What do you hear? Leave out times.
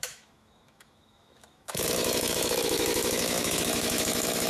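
Stihl 036 61cc two-stroke chainsaw starting and idling.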